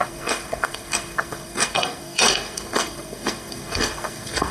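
Close-up chewing of a mouthful of roast chicken and salad, with scattered wet mouth clicks and taps of a fork and knife against a plate. The sharpest click comes about two and a half seconds in.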